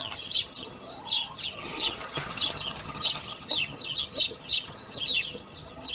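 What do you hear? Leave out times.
Free-ranging chickens calling.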